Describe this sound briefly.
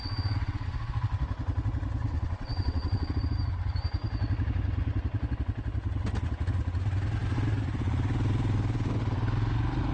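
Wind rushing and buffeting on the microphone of a moving motorcycle, over the low drone of its engine running at road speed.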